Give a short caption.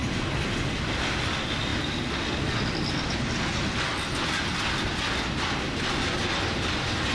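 Freight cars of an intermodal train carrying truck trailers rolling steadily past at close range: a continuous steel-wheel rumble with irregular clicks and clacks as the wheels pass over the rail joints.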